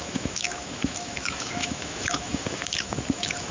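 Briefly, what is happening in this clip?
Close-miked chewing of chicken liver curry and rice: many sharp, wet mouth clicks and smacks.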